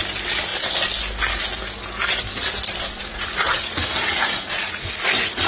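Soft, sticky bread dough being kneaded by gloved hands on a granite countertop: faint, irregular squishing, rubbing and slapping, with one louder slap near the end.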